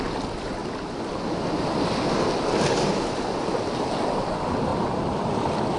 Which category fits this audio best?
Soundscapes > Nature